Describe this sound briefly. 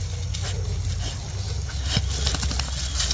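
Footsteps crunching and clicking on loose creek gravel, irregular and scattered, over a low steady rumble.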